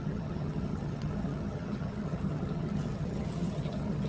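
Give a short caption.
Steady low drone of yacht diesel engines and machinery in a harbour, an even hum with a noisy rumble under it.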